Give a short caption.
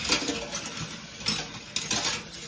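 Dishes clattering and clinking in a kitchen sink as they are rinsed by hand.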